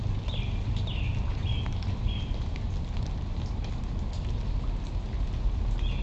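Light rain ticking and pattering in scattered drops over a steady low rumble, while a songbird sings a short phrase of clear whistled notes, some slurred downward, twice: early on and again near the end.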